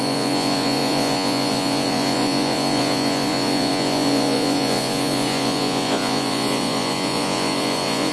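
Heavy diesel engines of a concrete mixer truck and a Kato KR-35H mobile crane running side by side, loud and steady, with a thin steady high whine over the low engine drone.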